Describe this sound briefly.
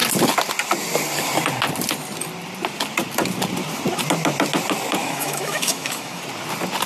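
Hammer knocking at the bricks and mortar of an old chimney stack, in quick runs of sharp taps with pauses between.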